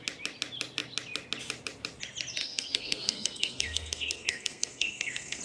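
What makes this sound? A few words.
birds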